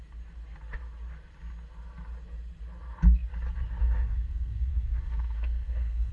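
Low, fluttering rumble of a moving canal tour boat, with wind buffeting the microphone. A single sharp thump comes about halfway through, and the rumble is louder after it.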